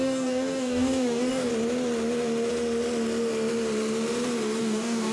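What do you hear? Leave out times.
Super modified four-wheel-drive pulling truck's engine running loud at full throttle during a pull.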